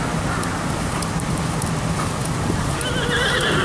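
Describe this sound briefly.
Horse trotting on arena sand footing, its hoofbeats soft and rhythmic.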